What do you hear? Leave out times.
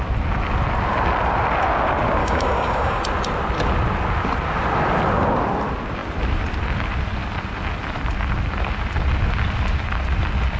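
Wind buffeting the microphone and tyre noise from a bicycle ride on a snowy road: a steady low rumble under an even hiss.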